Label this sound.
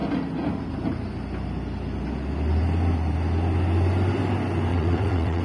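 dump truck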